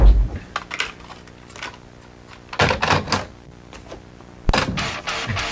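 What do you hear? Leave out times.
Thuds and clicks of a door being handled.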